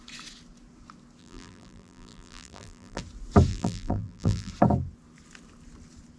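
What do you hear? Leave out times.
Light rustling and small clicks of shredded lettuce being spread by hand over the pizza.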